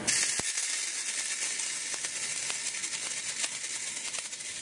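A test sample of barium sulfate strobe composition with magnalium burns after ignition. It makes a steady hiss dotted with rapid, irregular pops, which are the strobe pulses. The hiss starts suddenly with a sharp click and cuts off just before the end.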